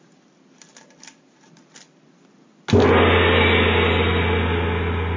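A few light clicks and taps as the plastic toy nunchaku is set down on its card, then about halfway a sudden loud gong-like hit that rings on with a deep steady hum and fades slowly.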